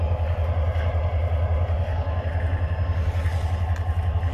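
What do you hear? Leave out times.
Diesel-electric locomotives running in a rail yard, a steady low rumble that does not let up.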